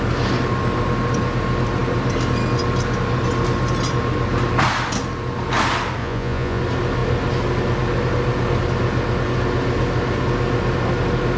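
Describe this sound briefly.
Steady machinery drone with a low hum, with a few short metal knocks.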